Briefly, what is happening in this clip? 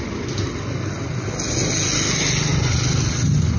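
A motorbike passing close by on a wet road.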